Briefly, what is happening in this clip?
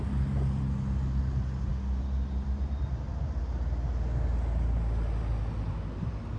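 City road traffic: cars driving past close by.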